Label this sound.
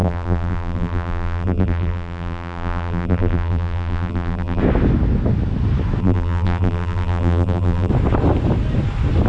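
wind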